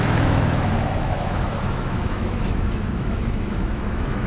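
Road traffic passing close by, with a heavy vehicle's low engine rumble loudest in the first second or so, then settling into a steady traffic noise.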